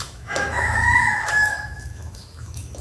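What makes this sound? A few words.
rooster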